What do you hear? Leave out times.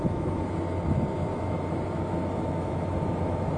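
PKP Intercity passenger coaches rolling along the platform with a steady rumble, a low hum and a thin steady whine.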